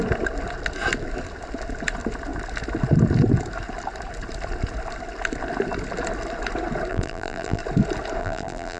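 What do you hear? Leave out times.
Waterfall.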